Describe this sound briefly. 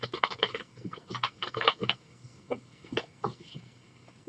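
Kitten playing on the floor, its claws and paws making faint, irregular clicking, scratching and pattering in quick bursts.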